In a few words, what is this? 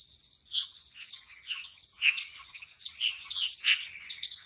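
frogs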